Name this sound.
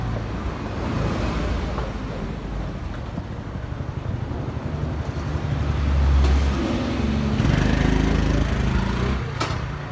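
traffic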